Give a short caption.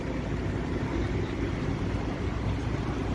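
Vehicle horns honking in a convoy of farm tractors.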